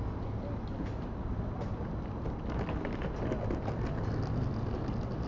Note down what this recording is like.
Waiting for a ride back to a family member's house after a missed flight. Every part of the Newark airport was packed due to labor day weekend, including the pickup zone. People are heard walking by with their luggage as cars move from left to right in front of the recorder. [Tascam Dr-100mkiii onboard uni mics]